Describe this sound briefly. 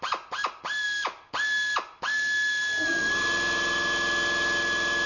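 Hand-held electric drill pulsed in a string of short trigger bursts, each a quick whine rising in pitch.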